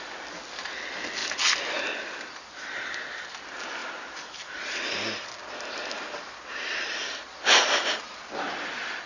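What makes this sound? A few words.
breathing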